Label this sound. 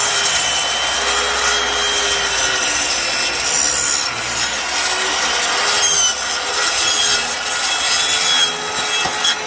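miter saw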